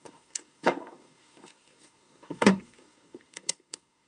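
Handling knocks as a handheld multimeter is picked up and set down on a work surface, the loudest a thump just under three seconds in, followed near the end by a quick run of sharp clicks from its rotary range dial being turned.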